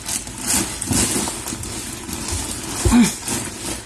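Fabric rustling of a cushion and clothing as a person shifts and settles into a chair, with a soft thump and a brief vocal noise about three seconds in.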